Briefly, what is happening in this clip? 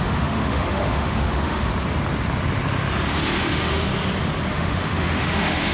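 Light street traffic at an intersection: a steady low rumble, with motorbikes passing one at a time, each swelling up and fading away, about five passes in all.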